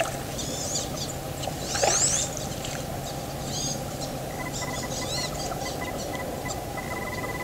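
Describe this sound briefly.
Wood ducks calling.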